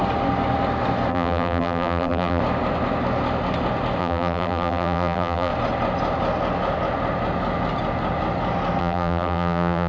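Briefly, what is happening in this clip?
V8 EMD 645 two-stroke diesel engine of a DBR class locomotive running steadily as the locomotive moves slowly along the track.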